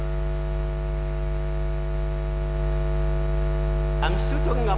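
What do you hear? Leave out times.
Steady electrical mains hum from the sound system: a constant low buzz with a ladder of overtones above it, unchanging in level.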